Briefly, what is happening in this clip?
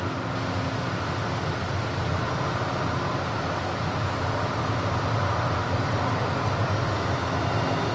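São Paulo Metro Line 2 train at an underground platform, running with a steady low hum.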